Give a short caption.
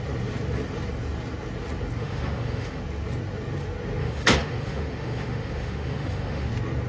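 Pasta with cabbage and bacon cooking in a hot frying pan over a steady low kitchen hum.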